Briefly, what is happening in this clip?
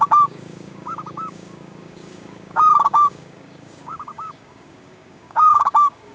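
Zebra dove (perkutut) cooing.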